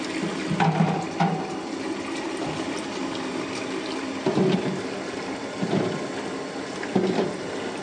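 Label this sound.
water tap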